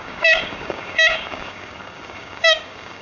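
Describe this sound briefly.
Ivory-billed woodpecker giving its nasal, tin-horn-like 'kent' calls.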